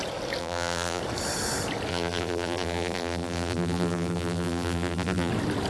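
Small waves lapping and trickling against a rocky lakeshore, a steady low wash with a few faint clicks.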